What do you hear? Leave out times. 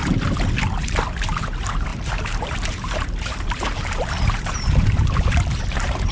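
Water splashing and lapping around the bow of an Itiwit X500 inflatable kayak as it is paddled, with small irregular splashes and drips over a steady low wind rumble on the microphone.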